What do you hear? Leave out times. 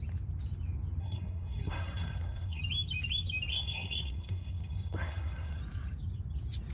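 Outdoor ambience: a steady low rumble.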